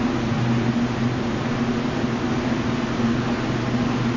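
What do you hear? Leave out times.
Steady mechanical hum over a rush of air, with an even low drone, from the running machinery of a dynamometer cell.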